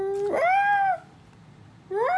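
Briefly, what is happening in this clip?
A Pomsky vocalizing with husky-like calls.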